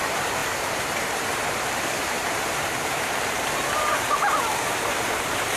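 Steady rush of a large waterfall crashing into a fast-flowing river. A few short calls or voices cut through briefly about four and a half seconds in.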